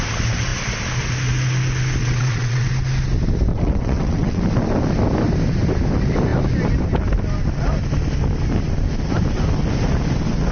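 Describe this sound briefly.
Motorboat running at speed with a steady low engine hum, heavy wind buffeting on the microphone and water rushing past the hull.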